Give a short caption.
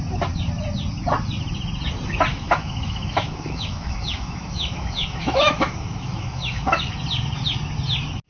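Chickens clucking in short, scattered calls, with quick high chirps over a steady high insect drone.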